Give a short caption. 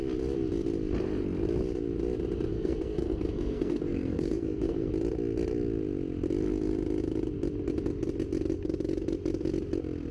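Dirt bike engine running under way, its pitch rising and falling over and over as the throttle opens and closes.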